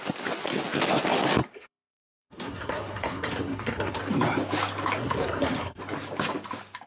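Small dog eating from a stainless steel bowl: wet chewing and licking with small clicks. The sound drops out for under a second about two seconds in, then resumes over a steady low hum.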